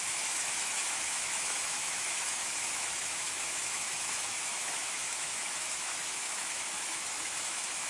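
Heavy downpour of rain and hail in a thunderstorm: a steady, dense hiss that holds level throughout.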